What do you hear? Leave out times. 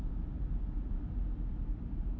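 Steady engine and road rumble inside the cabin of a 2010 Chevrolet Captiva 2.0 VCDi diesel driving at road speed.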